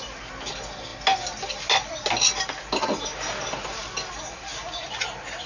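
Scattered sharp clicks and clinks of small hard objects being handled, with two louder knocks about a second and two seconds in, then a quick run of lighter clicks.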